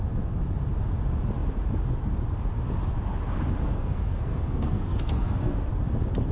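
Steady low rumble of wind and road noise from a car on the move, with a few faint clicks in the second half.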